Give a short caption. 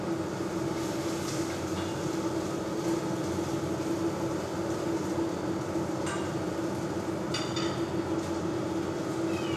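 Steady hum with a broad hiss from an induction hob heating a pan of frying shrimp and fish.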